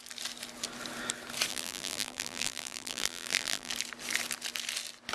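Clear plastic packaging sleeve crinkling and crackling in irregular bursts as a folding knife is handled and pulled out of its box, over a faint steady hum.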